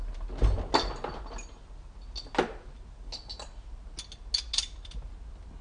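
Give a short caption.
A ratchet wrench clicking and metal tools clinking while a steering wheel is fitted onto the steering column, with scattered knocks.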